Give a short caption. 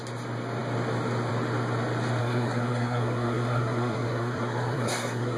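Steady low mechanical hum with an even hiss.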